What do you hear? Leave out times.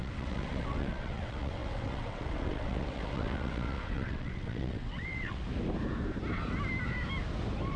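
Surf breaking on a sandy beach with strong wind rumble on the microphone.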